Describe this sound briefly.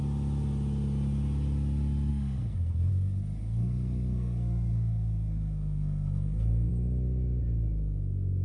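Mitsubishi Evo VIII with aftermarket GSC S2 camshafts and a Greddy exhaust, idling just after being started.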